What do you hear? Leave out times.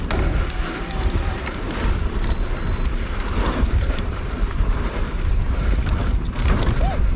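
Wind buffeting the camera microphone with a steady low rumble as an electric mountain bike is ridden fast downhill on a dry dirt trail. Tyres run over loose dirt, and frequent sharp clicks and knocks come from the bike rattling over bumps.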